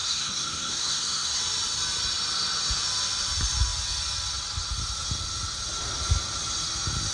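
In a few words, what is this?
hiss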